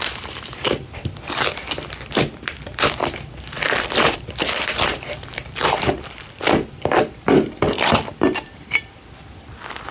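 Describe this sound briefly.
Hands squeezing and kneading fluffy slime mixed with foam beads.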